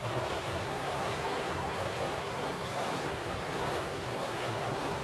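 Steady rush of a shallow stream flowing through a narrow rock gorge, an even wash of water noise with nothing standing out.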